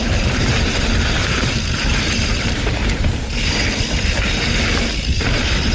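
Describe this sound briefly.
Mountain bike rolling fast down a dirt singletrack: tyres on dirt and the bike rattling, with the rear freehub clicking, over a steady low rumble.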